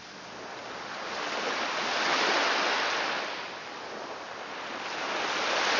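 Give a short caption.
Black Sea surf.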